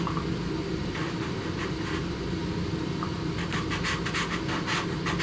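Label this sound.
pastel pencil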